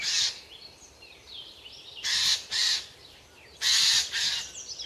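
Eurasian jays giving harsh, rasping alarm chatter in three short bouts, the scolding they raise at a cat. Faint chirps of smaller birds sound between the bouts.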